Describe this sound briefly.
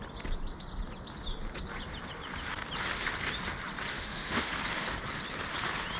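Small birds chirping with a short trill.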